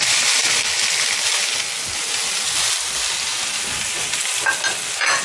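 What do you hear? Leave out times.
Chopped okra hitting a tablespoon of hot oil in a non-stick frying pan.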